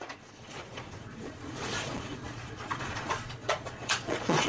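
Mostly quiet room tone with a faint low steady hum, and a few light sharp clicks in the last second.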